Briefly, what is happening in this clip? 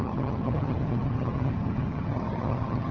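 Isuzu FVZ heavy truck's diesel engine running steadily under load as the truck drives on a rough dirt track, heard from on board.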